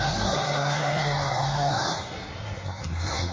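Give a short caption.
Monster truck engines revving hard as the trucks launch in a drag race.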